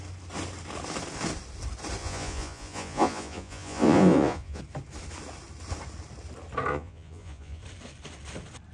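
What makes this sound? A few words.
plastic bag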